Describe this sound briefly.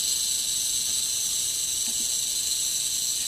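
Eastern diamondback rattlesnake rattling its tail in a steady, unbroken high buzz.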